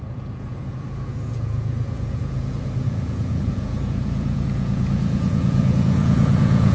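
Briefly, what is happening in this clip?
Freight train's diesel locomotives approaching, their engines' low drone growing steadily louder.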